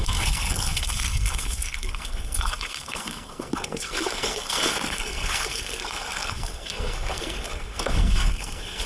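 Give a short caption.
Water sloshing around a small fishing boat, with wind buffeting the microphone and scattered knocks and clicks from handling.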